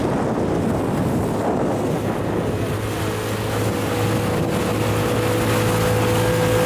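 Small river boat's motor running under way, with wind buffeting the microphone and water rushing past the hull; a steady engine hum stands out more clearly about halfway through.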